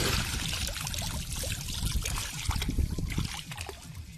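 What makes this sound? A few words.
water splashing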